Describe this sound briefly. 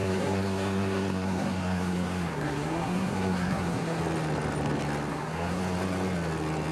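Quad bike (ATV) engine running while being ridden. Its pitch dips and picks up again as the throttle is eased and reopened.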